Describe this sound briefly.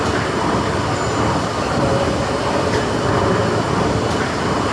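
The Kempton Great Engine, a giant triple-expansion steam pumping engine, running. It makes a steady mechanical noise from its moving rods and flywheel.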